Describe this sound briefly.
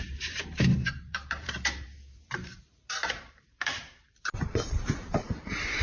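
Metal plastering trowels clacking and scraping on a tile floor under bare feet: a string of sharp, irregular clicks and knocks.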